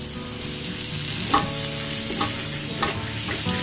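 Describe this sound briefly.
Prawns and sauce sizzling steadily while being stir-fried in a metal wok. The metal spatula scrapes and turns the food, with a few sharp clicks where it knocks against the wok.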